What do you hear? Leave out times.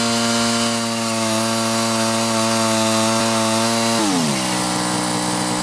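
Portable band sawmill's engine running steadily as it drives the blade through a large stump.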